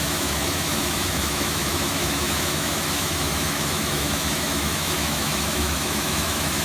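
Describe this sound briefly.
Dornier 228's twin Garrett TPE331 turboprop engines running on the ground, a loud, steady engine and propeller drone with constant high tones throughout.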